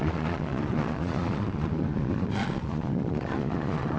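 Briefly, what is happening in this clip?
Army cargo truck driving past at close range, its diesel engine running with a steady low rumble, with wind buffeting the microphone.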